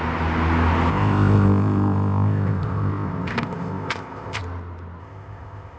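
An Alpine sports car driving past, its engine note swelling to a peak about one and a half seconds in and then fading away.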